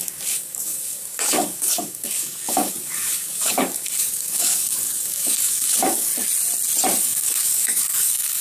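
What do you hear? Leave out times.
Steel spoon scraping and stirring mashed cassava in a hot frying pan, about ten strokes, over a sizzle that grows louder.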